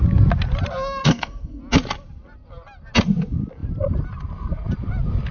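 Three shots from a Stoeger M3500 12-gauge semi-automatic shotgun, fired in quick succession about a second in, two seconds in and three seconds in. Geese honk overhead just before and around the first shot.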